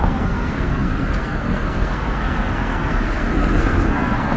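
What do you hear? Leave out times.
Steady city street traffic noise heard from a moving bicycle, with a low rumble of wind on the microphone.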